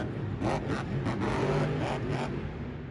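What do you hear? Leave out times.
Monster truck's engine revving hard in surges as it drives and jumps on a dirt arena course.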